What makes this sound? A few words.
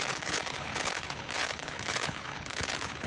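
firework cake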